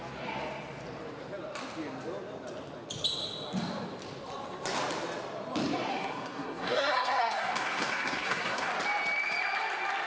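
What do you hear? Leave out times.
Badminton rally in an indoor hall.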